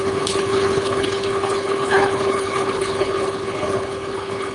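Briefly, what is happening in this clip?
A steady hum at one constant pitch, like a small motor or appliance, runs under quiet eating sounds: fingers working rice on a plate, chewing, and faint clicks.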